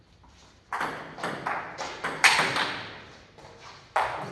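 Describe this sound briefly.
Table tennis ball clicking back and forth on the table and on a paddle faced with Yinhe Moon Speed 53 tensor rubber, in quick rallies broken by short pauses.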